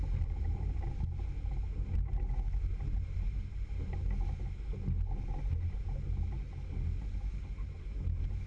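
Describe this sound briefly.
Outboard motor running steadily on a small boat under way, a constant low rumble with the rush of water from the churning wake along the hull.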